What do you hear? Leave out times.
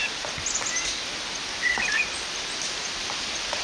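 Pileated woodpecker hacking into a tree.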